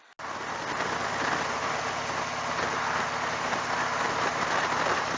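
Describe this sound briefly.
Cruiser motorcycle riding along a road.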